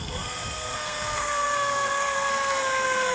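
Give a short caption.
Cordless drill driving a big wood screw into a car tyre's tread as a makeshift stud.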